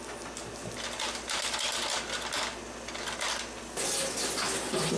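Irregular light plastic clicks and small knocks from a Nerf Maverick toy revolver being handled and loaded.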